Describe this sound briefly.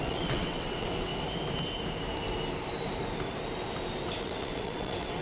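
R160 subway train running at speed through a tunnel: a steady rumble of wheels on rail.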